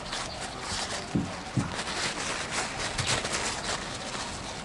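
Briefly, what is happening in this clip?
Paper tissue crinkling and rustling as it is rubbed in the hands to wipe a small part clean.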